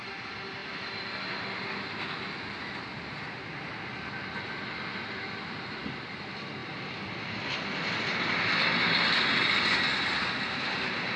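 Container wagons of an intermodal freight train rolling past, their wheels running on the rails in a steady rumble that swells louder and brighter about seven and a half seconds in, then eases off.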